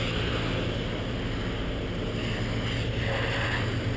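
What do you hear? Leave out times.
Steady engine drone: a low even hum under a dense rumbling noise.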